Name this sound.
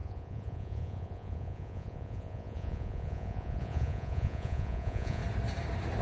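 train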